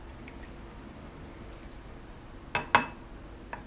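Water poured from a drinking glass into a silicone steam case, with faint trickling and dripping. A few sharp glass knocks follow, the loudest about three seconds in.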